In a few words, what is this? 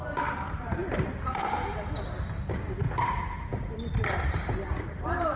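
pickleball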